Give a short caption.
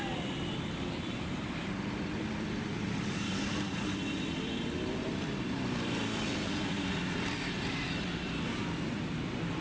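Suzuki Intruder 250's V-twin engine running under way, its pitch rising and falling with the throttle, amid other motorcycles in a group ride.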